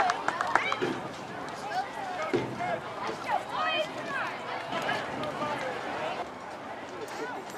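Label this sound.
whistle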